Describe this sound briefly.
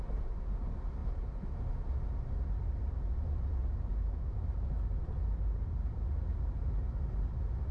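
A car driving on city streets: a steady low rumble of engine and road noise.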